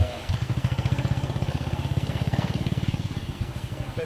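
A small engine running with a fast, steady low pulse that starts about half a second in.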